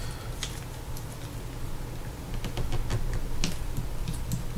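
Light, irregular clicks and taps of a small screwdriver and tweezers working the line-roller screw out of a spinning reel's bail arm, metal tool tips ticking against the small screw and parts; the clicks come more often in the second half.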